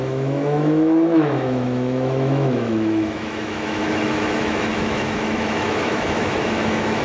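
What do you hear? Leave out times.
BMW M2's turbocharged N55 inline-six running on a dyno. It revs up and down a couple of times, holds at steady revs.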